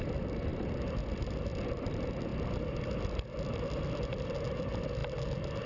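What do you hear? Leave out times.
Steady loud rushing of wind and road noise on a vehicle-mounted action camera during a fast downhill run.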